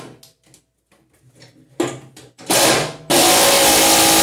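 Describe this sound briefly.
Small DeWalt cordless impact driver run in three or four short bursts.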